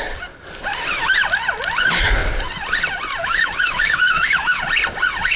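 A Shimano spinning reel whirring under load as a hooked white sturgeon is cranked in. Its pitch rises and falls rapidly with each turn of the handle and each pull of the fish. There is a low thump about one and a half seconds in.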